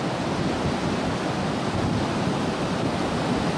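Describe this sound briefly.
Brown river water pouring over a low weir dam and churning in the turbulent white water below it: a steady, loud rush.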